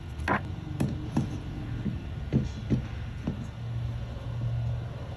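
Small metal screws and a screwdriver clicking and tapping against a carburetor rack during reassembly: a few separate sharp clicks, the loudest about half a second in.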